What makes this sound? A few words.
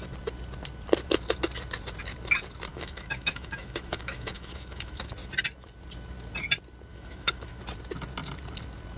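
cutlery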